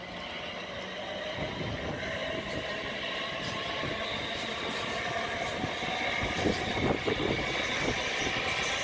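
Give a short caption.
London Northwestern Railway Class 350 electric multiple unit passing at speed.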